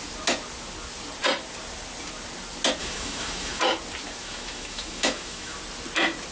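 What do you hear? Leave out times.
Small 13-inch CRT television switched on and off over and over by its power button.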